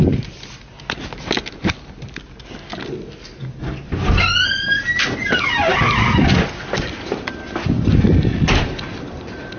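Clicks, knocks and rustling of close handling as the dog is led out through a door, with a short rising squeal about halfway through and a sharp knock near the end.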